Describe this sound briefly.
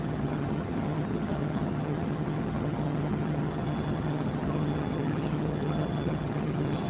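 Metro station platform noise with a steady hum from the waiting 81-760/761 'Oka' train.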